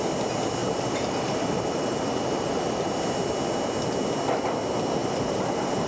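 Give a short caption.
New York City subway train running through a tunnel, heard from inside the car: a loud, steady roar of wheels on rail with a faint steady high whine over it.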